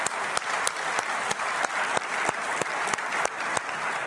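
Large seated audience applauding steadily, a dense patter of many hands clapping.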